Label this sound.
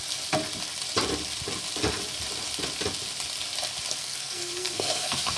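frying food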